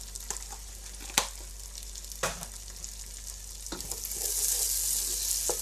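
Sliced onions, garlic and green chillies sizzling steadily in hot oil in a kadai, with two sharp clicks about one and two seconds in. From about three and a half seconds in, a wooden spoon stirs them and the sizzling grows louder.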